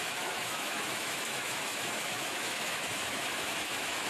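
Steady monsoon rain falling, an even hiss with faint scattered drop ticks.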